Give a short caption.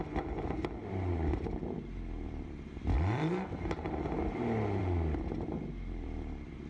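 BMW M240i's turbocharged 3.0-litre straight-six revving again and again through a Powervalve Rev III cat-back exhaust.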